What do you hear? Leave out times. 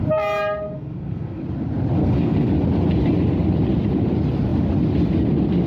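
Passenger train with a locomotive.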